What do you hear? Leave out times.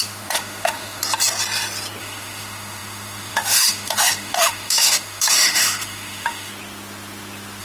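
A utensil scraping and clinking against a dish while eating, in three short bursts of strokes, over a steady low hum.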